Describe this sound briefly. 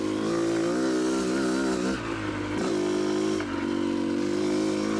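Yamaha YZ250 two-stroke single-cylinder dirt bike engine being ridden, revving up and dropping back again and again as the throttle opens and closes.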